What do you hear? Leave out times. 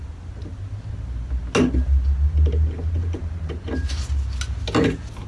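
Pliers and a screwdriver clicking against a steel bench vise while a bent brass hinge is twisted back into shape.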